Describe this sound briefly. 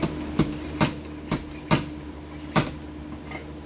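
Irregular sharp knocks and taps, some in quick runs of two or three, over a steady machine hum, typical of hand-tool work during auto body repair.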